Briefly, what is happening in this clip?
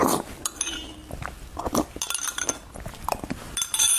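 A metal spoon clinking and scraping against a small glass bowl.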